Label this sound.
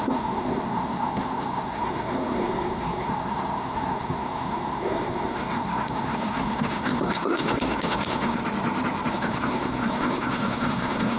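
pencil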